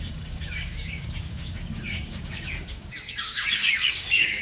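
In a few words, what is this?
birds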